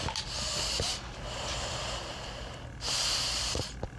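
Breathing close to the microphone, three breaths about a second each, the last the loudest. A few light clicks, likely the phone being handled, fall between them.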